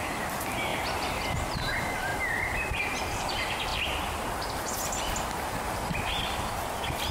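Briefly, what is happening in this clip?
Small birds chirping in short wavering calls over a faint steady outdoor background, with scattered soft crackles of dry leaf litter.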